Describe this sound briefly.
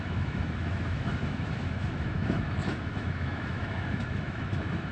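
Passenger train running along the line, heard from on board: a steady rumble of wheels on rails with irregular clicking as the wheels pass over rail joints.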